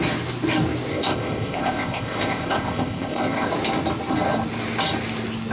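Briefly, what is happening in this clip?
Steel hand tap being unscrewed from a freshly cut thread in steel with a sliding T-bar tap wrench: faint, irregular metal-on-metal scraping and light clicks as the wrench is turned stroke by stroke.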